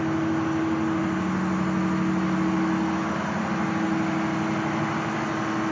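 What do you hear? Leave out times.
Freshly overhauled Cummins diesel generator-set engine running steadily at constant speed, a loud, even drone with a steady hum.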